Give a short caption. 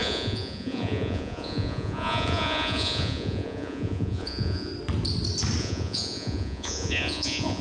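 Basketball game sounds in a reverberant gym: the ball bouncing on the hard floor in repeated thuds, sneakers squeaking in short high chirps, and players' indistinct voices calling out.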